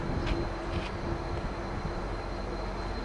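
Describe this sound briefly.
Delta Airbus A330's twin turbofan engines running at taxi power as the airliner taxis close by: a steady rush of jet noise with a constant high whine over a low hum.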